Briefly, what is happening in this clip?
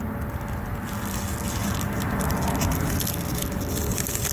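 Crinkling and crackling of small plastic toy wrappers being peeled and torn open by hand.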